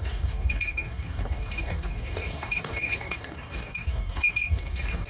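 Neck bells on a herd of walking water buffalo and cattle, ringing and clinking in short, irregular notes as the animals move.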